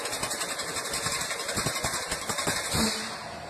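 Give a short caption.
Chain-link fence weaving machine running: a steady mechanical clatter of rapid ticks over a hiss.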